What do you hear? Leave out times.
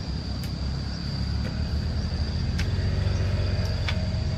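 A small engine running steadily, louder for a while.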